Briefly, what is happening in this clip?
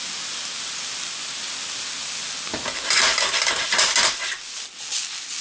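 Diced cauliflower and aubergine sizzling in oil in a frying pan.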